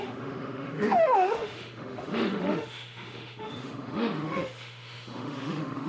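Dogs growling in play while tugging on a rope toy, with a high gliding whine about a second in and low growls every second or two after it.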